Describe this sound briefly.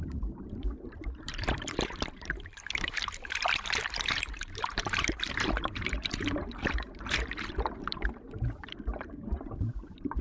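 Water splashing, sloshing and gurgling against a GoPro camera strapped to a swimming dog, with a constant low rumble and many sharp irregular splashes as the camera dips under the surface and comes back up.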